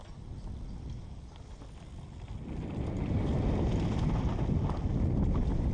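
Wind buffeting the rider-mounted camera's microphone, mixed with the rumble and rattle of a downhill mountain bike rolling fast over a dirt trail. It gets louder about halfway through.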